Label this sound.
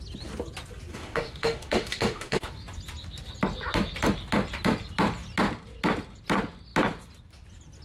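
hammer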